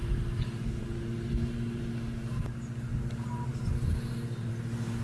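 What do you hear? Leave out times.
Steady low mechanical hum, like a motor running in the background.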